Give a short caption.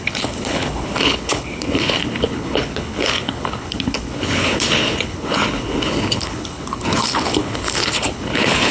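Close-miked eating of a toasted bread sandwich stuffed with crispy onion bhajiya fritters: bites into the sandwich and chewing, with many sharp crisp crunches throughout.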